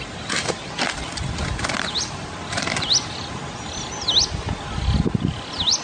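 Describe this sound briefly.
Slingshot shots.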